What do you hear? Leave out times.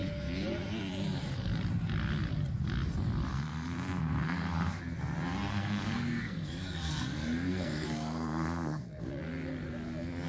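Motocross dirt bike engines revving on the track, the pitch climbing and falling over and over as the riders accelerate and back off.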